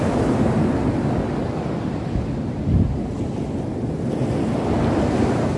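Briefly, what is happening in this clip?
Ocean waves breaking and washing up a sandy beach.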